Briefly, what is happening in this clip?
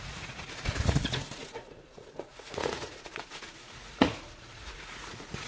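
Plastic bag rustling and a wire birdcage rattling as a hand wrapped in the bag reaches in to catch a budgie.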